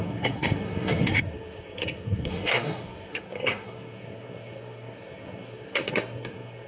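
Metal tools and parts being handled in a car suspension repair: scattered sharp metallic clicks and clinks with a brief ring, a quick run of them early, then single louder ones and a pair near the end.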